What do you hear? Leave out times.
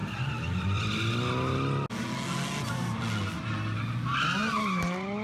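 Drift cars' engines revving up and down repeatedly as they slide through the corners, with tyres squealing and skidding on the tarmac.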